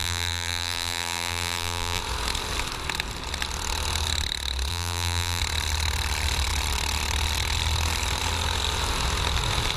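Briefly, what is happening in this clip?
Dirt kart engine running steadily at racing speed, heard from on board the kart, with a heavy low rumble underneath.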